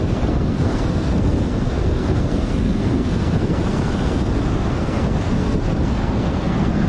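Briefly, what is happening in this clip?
Steady wind rush buffeting the GoPro's microphone on a moving motorcycle. The Kawasaki ZRX1100's inline-four engine runs underneath at an even pace, with no change in speed.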